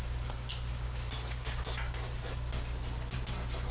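Chalk writing on a blackboard: faint, scattered taps and scratches as the chalk is drawn stroke by stroke, over a steady low room hum.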